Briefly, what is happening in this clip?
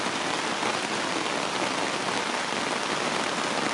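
Heavy rain falling steadily, splashing on wet concrete.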